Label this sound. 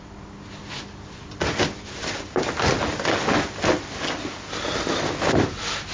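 clothing rustle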